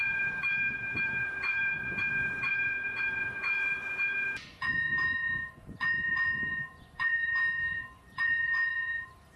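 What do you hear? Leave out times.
Warning bells of several Czech railway level crossings in turn, ringing while the red lights flash to signal an approaching train.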